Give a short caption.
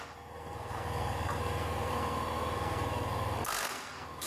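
Angle grinder grinding out steel spot welds on an early Ford Bronco's windshield-frame hinge.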